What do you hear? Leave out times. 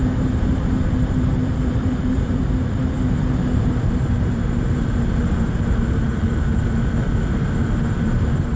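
Small RC airplane's electric motor and propeller running at a steady cruise throttle, heard from the onboard camera with wind rush over the airframe and a thin, steady high whine alongside.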